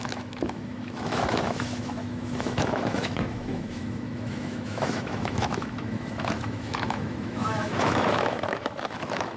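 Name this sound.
clicks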